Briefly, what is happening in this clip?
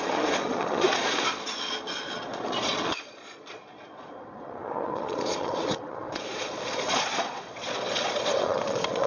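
Gloved hands rummaging through dumpster trash: plastic sheeting, paper and styrofoam packing rustling and crackling in irregular bursts as scrap wire is pulled out of the pile.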